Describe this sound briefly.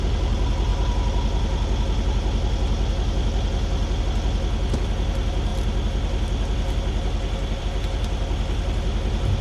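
2016 Mercedes-Benz E63S AMG's twin-turbo V8 idling with a deep rumble.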